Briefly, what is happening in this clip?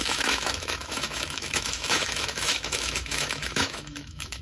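Small clear plastic bag crinkling and crackling as it is worked open by hand, in irregular rustles with a few sharp crackles.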